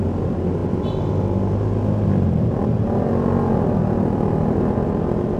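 Motorcycle engine running steadily under the rider in traffic, its pitch rising about three seconds in as it accelerates.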